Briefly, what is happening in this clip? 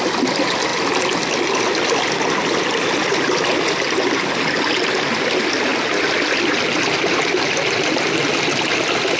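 A small, shallow stream running and trickling over stones.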